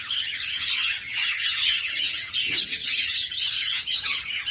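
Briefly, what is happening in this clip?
A flock of budgerigars chattering and warbling together: a dense, unbroken stream of quick, high chirps from several birds at once.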